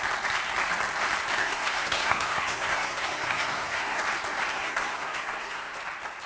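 Audience applauding: a dense patter of many hands clapping that tapers off over the last couple of seconds.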